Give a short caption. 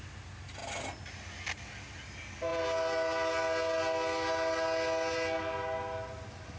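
CSX freight train's GE diesel locomotives running with a steady low rumble, and the locomotive air horn sounding two long chords.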